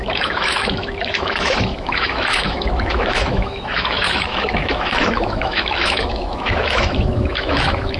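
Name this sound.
kayak paddle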